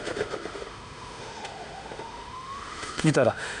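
A faint siren wailing, its pitch sliding slowly down and then back up, with a short spoken word near the end.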